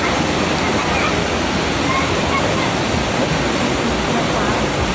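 Fast river water rushing steadily over a standing surf wave, an even, unbroken whitewater noise.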